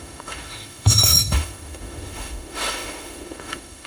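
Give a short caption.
Metal clicks and knocks of an adjustable wrench working a nut on a steel bolt set in a wooden beam.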